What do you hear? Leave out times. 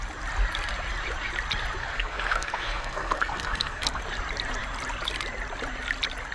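Shallow river water trickling and lapping.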